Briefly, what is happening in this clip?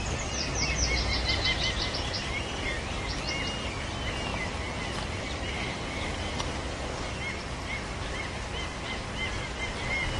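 Small birds singing outdoors.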